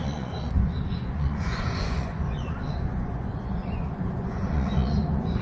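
Soft rustling and handling of a fluffy yarn toy as a tail is sewn on with a needle, over low steady background noise. A few faint high chirps come and go.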